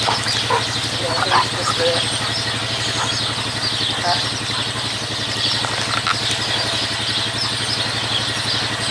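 A steady low hum of a running engine or motor, starting suddenly, with birds chirping here and there over it.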